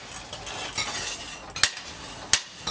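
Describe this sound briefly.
Hand hammer striking a red-hot steel knife blade, forged from disc-plough steel, on a steel post anvil.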